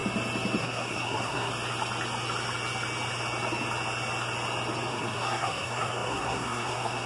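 Handheld electric mixer running steadily with a constant motor whine, its blades churning a thick, wet mash of ripe bananas in a steel pot to purée it smooth.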